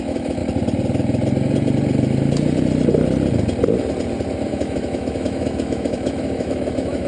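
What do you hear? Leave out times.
Off-road dirt bike engines running at low speed on a steep rocky climb.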